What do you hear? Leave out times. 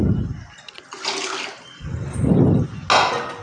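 Water being poured into a metal pot of soup, splashing into the liquid in a few separate pours.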